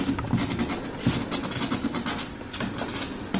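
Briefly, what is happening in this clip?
Scratchy rustling of Ragdoll kittens scrambling about on their bedding, a busy run of short scratches that starts a moment in.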